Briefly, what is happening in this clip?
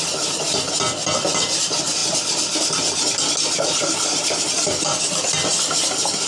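A wire whisk stirring cream into a butter-and-flour roux in a stainless steel saucepan, scraping and clicking steadily against the pan's bottom and sides. The sauce is being stirred constantly to keep it from sticking and burning to the bottom.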